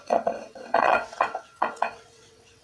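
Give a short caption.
Washing-machine pulley plate parts being handled, scraped and greased by hand, in several irregular bursts of clatter and scraping.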